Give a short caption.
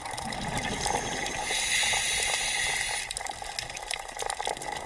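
Scuba diver breathing through a regulator underwater.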